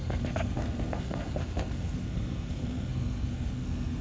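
A pen writing a word on paper: a quick run of short scratching strokes through the first two seconds, then stopping, leaving a steady low room hum.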